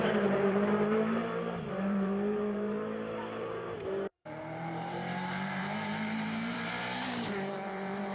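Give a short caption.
First-generation Renault Clio rally car's four-cylinder engine revving hard at full throttle, its pitch climbing and dropping again and again as it accelerates, shifts gear and lifts off for corners. The sound breaks off abruptly a few times between edited passes.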